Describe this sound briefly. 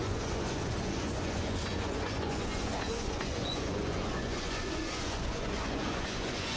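Freight train boxcars rolling past close by: the steady noise of steel wheels on rail, with clickety-clack over the rail joints and brief high wheel squeals now and then.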